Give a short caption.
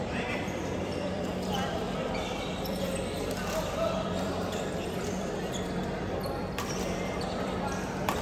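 Badminton rally in a large echoing hall: sharp racket strikes on the shuttlecock and short sneaker squeaks on the court floor.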